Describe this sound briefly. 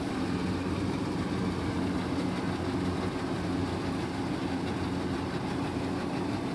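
Kubota DC-70 Plus rice combine harvester running close up while harvesting: its diesel engine and threshing machinery make a steady, loud mechanical drone.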